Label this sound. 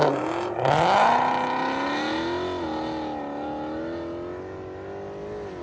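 car engine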